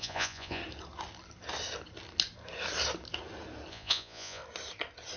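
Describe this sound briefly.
Close-miked chewing and crunching with wet mouth sounds, as fried fish and rice are eaten by hand.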